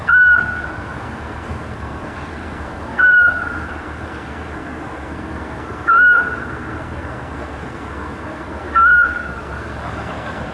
France, Ille, Le petit-duc est dans la place / The scops owl's back to square one - Le petit-duc est dans la place / The scops owl's back to square one
The scops owl is back to the city square and he's in a good shape.
Ille-sur-Têt, France